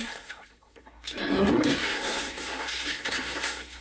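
Water being poured and splashing into a basin, with a brief gap about half a second in and the loudest rush about a second in.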